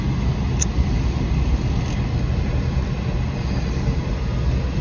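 Steady low rumble of a car running.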